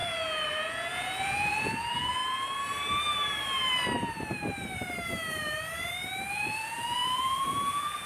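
Ambulance siren wailing slowly, its pitch gliding up and down in a cycle of about five seconds, over the low rumble of traffic driving through floodwater.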